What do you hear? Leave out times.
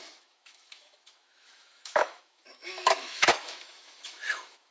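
Hard objects handled on a workbench: a series of sharp knocks and clatters with rustling between them, as a hard motor container is opened and set down.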